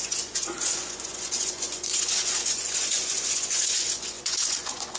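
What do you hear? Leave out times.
A sharp click.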